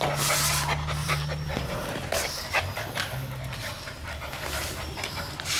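German Shepherd puppies panting in quick breathy strokes, with a few sharp clicks in between. A low steady hum runs under it for the first couple of seconds.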